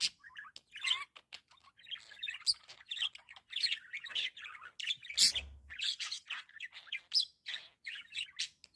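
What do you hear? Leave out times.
Pet budgerigars chattering and warbling: a continuous run of rapid chirps, squeaks and clicks.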